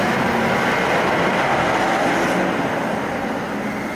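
Pencil lead of a compass scratching across paper as a circle is drawn, a steady scratchy hiss that eases off about two and a half seconds in.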